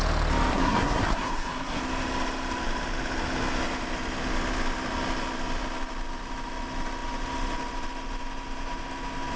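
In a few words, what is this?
jeep engine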